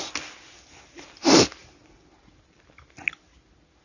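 Close breathy sounds from a person by the microphone: a short breath at the start, a louder sharp sniff about one and a half seconds in, and a faint click a little after three seconds.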